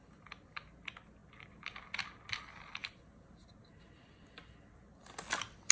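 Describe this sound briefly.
Light, scattered clicks and taps of white nylon press dies being fitted onto a hand-lever watch case press and parts set down on a silicone mat.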